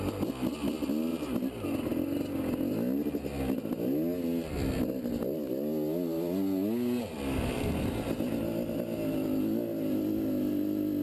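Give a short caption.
Honda CR500R two-stroke single-cylinder motocross bike being ridden hard.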